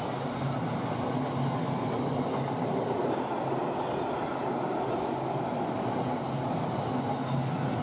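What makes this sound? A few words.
freight train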